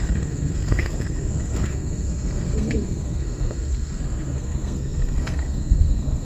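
Insects chirring steadily in a high-pitched band, over a low rumble, with a few soft clicks.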